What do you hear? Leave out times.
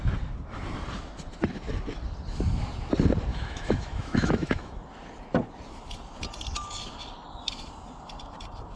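Hands working small wire crimp connectors and wiring on a tractor work light: rustling and handling noise with scattered sharp clicks and knocks.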